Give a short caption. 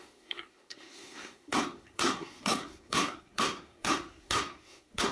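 Blacksmith's hand hammer striking a hot steel bar over the anvil horn, drawing it out to a long tapered point.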